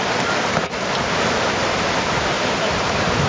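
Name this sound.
river rapids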